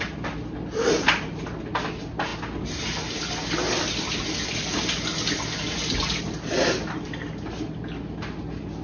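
Kitchen sink faucet running, water splashing into the sink as hands are rinsed under it; it comes on about three seconds in and stops after about three seconds. A few short knocks come before and after it.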